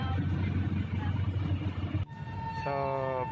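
Jeepney engine rumbling steadily, heard from inside the passenger cabin. About two seconds in, the rumble drops sharply and a steady high, single-pitched tone like a horn is held to the end.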